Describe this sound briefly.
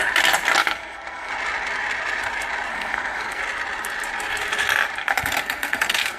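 Glass marbles rolling and clattering through a plastic marble run: a steady rolling whirr as they circle the funnel bowls, with many quick clicks and clacks as they drop through the tubes.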